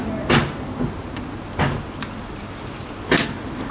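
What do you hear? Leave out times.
Hands slapping and clapping against each other while signing.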